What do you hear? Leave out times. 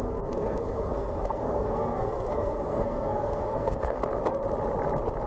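Road bike rolling along the road, heard through a bike-mounted camera: a steady rush of tyre, road and wind noise, with a few sharp knocks from bumps.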